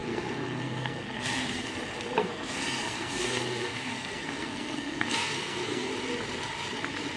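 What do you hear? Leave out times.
Steady hiss of a lit gas burner under a simmering curry in a clay handi.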